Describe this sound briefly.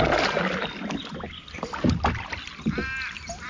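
Kayak paddle strokes dipping into and pulling through calm water, with splashes and drips at an uneven pace. Birds call now and then in the background.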